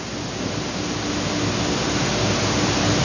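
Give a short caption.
Steady hiss of room tone and recording noise with a faint electrical hum, swelling gradually louder; no speech.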